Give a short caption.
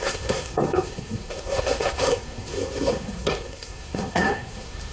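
Wooden rolling pin rolled back and forth over wet taro leaves on a wooden board, pressing them flat.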